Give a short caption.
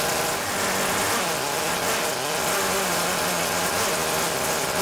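Small see-through Wankel rotary engine running steadily at high speed, a loud even buzz that wavers only slightly in pitch.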